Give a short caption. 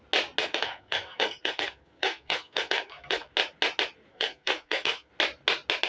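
Small plastic toy kitchen pieces clicking as they are handled.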